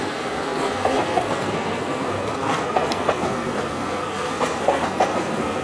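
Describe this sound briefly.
Trenitalia ETR 170, a Stadler FLIRT electric multiple unit, rolling past. Its wheels click over the track, with brief squeals. The sound swells.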